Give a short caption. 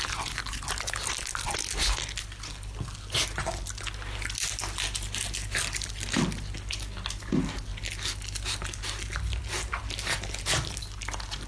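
A dog crunching and chewing crisp pieces of scorched-rice crust (nurungji).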